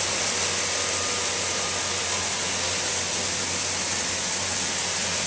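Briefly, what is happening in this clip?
Kubota DC-95GM crawler combine harvester running steadily while cutting rice, its engine and machinery making a continuous drone.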